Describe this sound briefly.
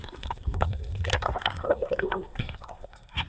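Water gurgling and bubbling around a camera held underwater, with scattered clicks and knocks.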